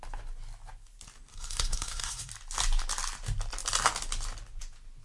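A foil Yu-Gi-Oh! booster pack crinkling and tearing as it is ripped open by hand, loudest around the middle.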